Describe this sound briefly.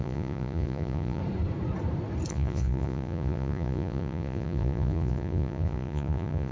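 Steady low road and engine rumble inside a moving car's cabin.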